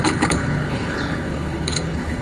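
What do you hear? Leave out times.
Metal spoon and small glass bowls clinking as they are handled.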